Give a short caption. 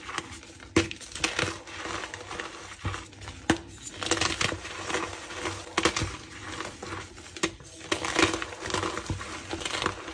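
Blocks of dyed gym chalk crushed and crumbled by hand: a dense, irregular run of crisp, crunchy cracks and crackles as the blocks break and grind into powder, with a few short pauses between handfuls.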